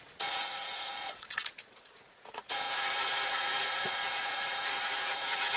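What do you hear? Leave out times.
Wood lathe motor running with a steady whine while a small turned wooden piece is buffed against its spinning polishing wheel.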